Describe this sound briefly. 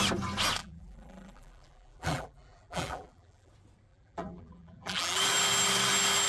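Cordless drill boring a pilot hole out to a quarter inch through a metal bracket.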